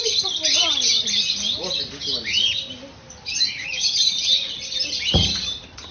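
Many small birds chirping and twittering at once, a dense high chatter that eases off briefly about three seconds in and then resumes.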